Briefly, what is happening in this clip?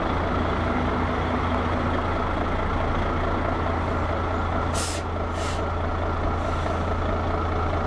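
Heavy truck's diesel engine running steadily at idle, with about half a dozen short hisses of released air from its air brakes.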